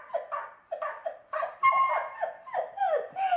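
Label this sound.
dog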